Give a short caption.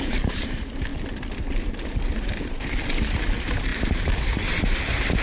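Trance Advanced SX mountain bike ridden over a dirt and sandy trail: tyres rolling on loose ground, with knocks and rattles from the bike over bumps and wind rumbling on the microphone.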